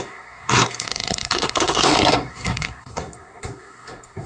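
Brass valve fittings and copper pipe being handled and fitted back together: a quick rasping run of clicks about a second in, a louder scraping noise around two seconds, then a few light clicks.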